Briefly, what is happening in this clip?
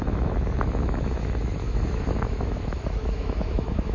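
Steady low mechanical rumble, with faint short knocks scattered through it.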